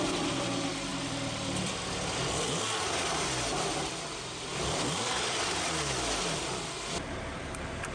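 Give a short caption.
2014 Porsche 911 Targa 4S's 3.8-litre flat-six through the Porsche Sport Exhaust, revved repeatedly while standing still. There are about six quick blips, each rising and falling in pitch, and the engine drops back to idle between them.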